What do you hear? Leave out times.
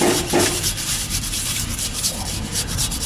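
Sandpaper rubbed by hand over a Suzuki Swift's steel wheel, taking light surface rust back to bare metal. It comes in short bursts of quick back-and-forth strokes with pauses.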